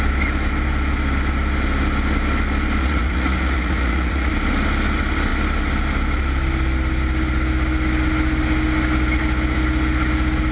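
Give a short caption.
A Cessna's piston engine and propeller running steadily in flight, heard inside the cockpit as a loud, even drone.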